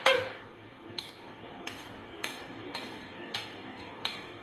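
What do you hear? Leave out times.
Stainless-steel mesh strainer and steel spoon knocking on each other and on a steel plate, shaking out freshly fried moong dal.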